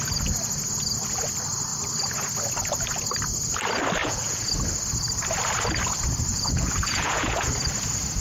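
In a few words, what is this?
water lapping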